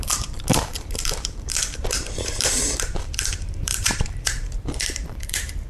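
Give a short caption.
Close-miked crunching and chewing of a whole pani puri (golgappa), its crisp fried shell filled with spiced water breaking up in the mouth.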